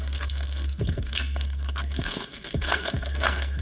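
Foil Pokémon booster pack wrapper being torn open and crinkled by hand: a run of short, irregular rips and crackles, a few sharper ones in the middle and near the end.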